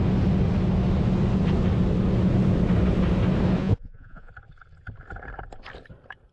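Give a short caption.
Boat motor running at speed, a steady low hum under heavy wind and water noise on the microphone.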